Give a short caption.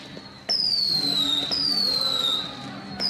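Whistling fireworks going off one after another.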